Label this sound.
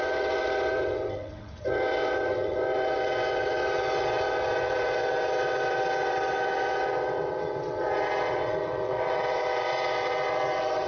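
train horn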